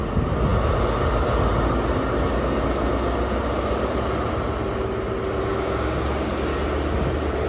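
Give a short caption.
Class 43 HST power car's diesel engine running as the train moves slowly along the platform.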